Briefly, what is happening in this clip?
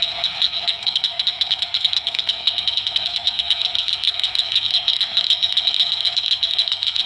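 A dense chorus of small calling animals: rapid, high clicks repeating steadily, over a fainter, lower steady band of calls.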